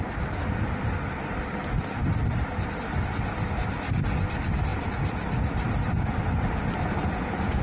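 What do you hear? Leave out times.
Broad felt tip of a marker rubbing back and forth on notebook paper while colouring in, over an irregular low rumble.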